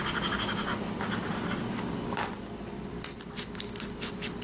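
Fountain pen nib scratching across paper while ink has not yet started to flow, then a sharp click and a quick run of small clicks as the metal pen is handled.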